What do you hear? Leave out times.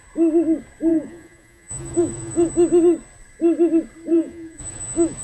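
Great horned owl hooting: phrases of several low hoots in quick succession.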